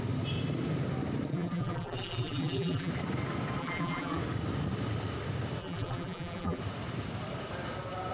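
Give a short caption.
Dense street-traffic noise heard from a motorcycle creeping through jammed traffic: a steady mix of idling and low-revving engines from the motorcycle and the jeepneys alongside.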